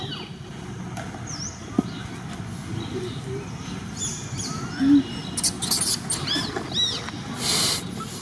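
Baby monkey squeaking: short high calls that arch up and fall away, coming thick in the second half, with a few short bursts of rustling noise.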